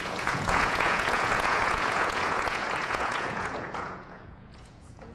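Audience applauding, starting suddenly and dying away after about four seconds.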